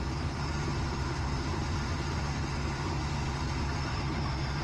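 A 50 hp two-stroke outboard motor running steadily while pushing the boat, an even engine drone with water and hull noise over it.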